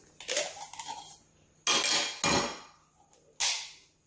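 Heavy cleaver striking a hand-held coconut, cracking the shell open: three sharp knocks in quick succession about two seconds in, then a single higher, thinner crack near the end.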